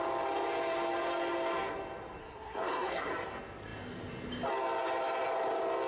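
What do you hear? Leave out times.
Passenger train's air horn sounding the grade-crossing signal, long, long, short, long, as the train approaches. After the last blast, the train's running and wheel noise rises as it draws near.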